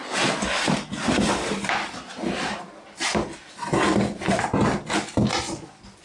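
Cardboard packaging scraping, rubbing and knocking in irregular bursts as a printer in moulded pulp end caps is slid out of its box, then hands rummage inside the carton.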